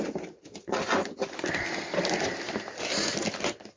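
Plastic mailing bag crinkling and rustling as it is cut open with scissors and pulled apart by hand, with several sharp clicks among the rustle.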